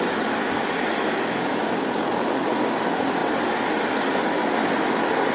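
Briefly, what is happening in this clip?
Airplane engines running on an airport runway, heard across the airfield in spliced segments with a hushed, rushing engine sound.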